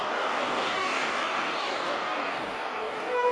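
A Volvo double-decker bus with a Plaxton President body passes close by: its engine and tyres swell to their loudest about half a second in, then ease off as it pulls away, over general street traffic.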